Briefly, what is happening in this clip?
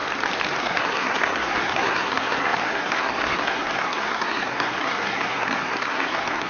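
Audience applauding.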